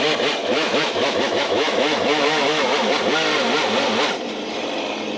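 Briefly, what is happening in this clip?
Chainsaw running at high revs and cutting into a large oak, its pitch wavering as it works under load.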